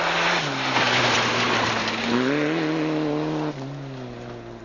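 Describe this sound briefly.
Rally car engine at full throttle on a gravel stage, its note stepping up and down through gear changes, with gravel hiss from the tyres.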